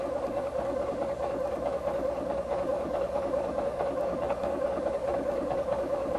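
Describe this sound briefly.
Husqvarna Viking Platinum 770 computerized sewing machine sewing at a steady speed, a steady hum with fast needle ticks, as it stitches lace to a fabric edge with a bridging stitch.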